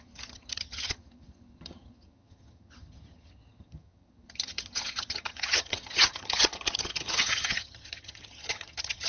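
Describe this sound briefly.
Donruss football card pack wrappers being torn open and crinkled by hand, with the cards inside handled.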